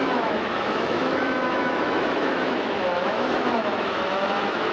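Global street sweeper running and driving off, a steady mechanical noise with faint wavering squeaky tones over it.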